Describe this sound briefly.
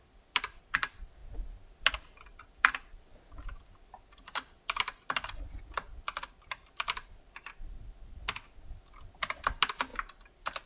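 Typing on a computer keyboard.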